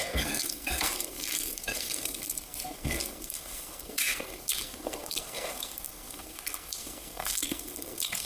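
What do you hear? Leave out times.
Close-miked eating by hand: fingers squishing and mixing rice with paneer gravy against a plate, with wet chewing and lip smacks as a stream of small clicks.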